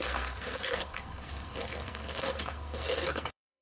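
Dog brush raked through the cut ends of twine cord, fraying out a macrame tassel: several short, faint scratchy strokes, spaced irregularly under a second apart. The sound cuts off suddenly to dead silence about three and a half seconds in.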